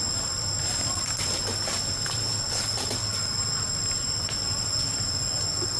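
Steady high-pitched insect drone at two pitches, with scattered faint rustles and one sharp click about four and a half seconds in.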